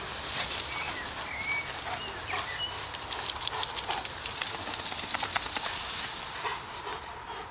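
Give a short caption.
Tall grass and weeds rustling and crackling as they are pushed through.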